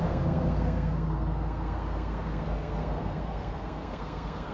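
Steady low rumble of a motor vehicle's engine with a faint hum, easing off slightly toward the end.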